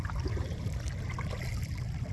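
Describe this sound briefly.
Water trickling and dripping in small splashes around a kayak, with water lapping at the hull, over a steady low rumble.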